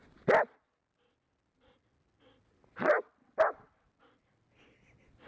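Young Old English Sheepdog barking three times: one bark about half a second in, then two quick barks in a row a couple of seconds later.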